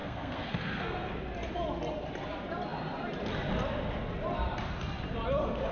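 Badminton play in a large gym hall: scattered sharp racket hits on shuttlecocks and short sneaker squeaks on the court floor over a steady chatter of players' voices.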